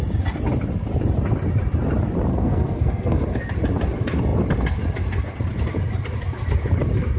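Steady low rumble and rattle inside the cab of a small steam locomotive under way: the running gear and wheels going over the track.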